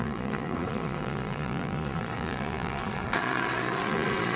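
Steady helicopter engine and rotor rumble. About three seconds in, a rapid-fire machine gun on the helicopter opens up in a long continuous burst with a buzzing tone that keeps going to the end.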